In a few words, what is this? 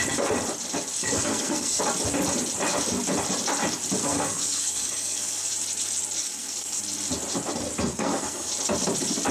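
washing machine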